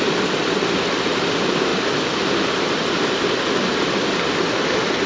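Steady rushing of a small waterfall falling into a creek pool, an even, unbroken sound with no change in level.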